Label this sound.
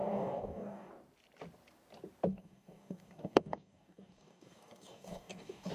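kayak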